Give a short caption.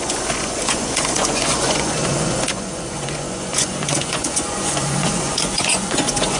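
Inside a car as it pulls away.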